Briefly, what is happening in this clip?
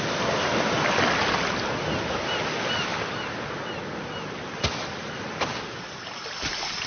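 Ocean surf washing steadily on a beach.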